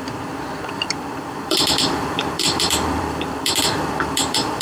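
Computer keyboard keys clicking in four short groups of a few quick presses, spread over the last three seconds or so, faint against the quiet room.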